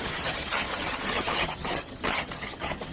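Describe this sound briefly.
Rustling and crinkling of a down sleeping bag's thin 20D polyester shell as it is handled, with scattered short ticks.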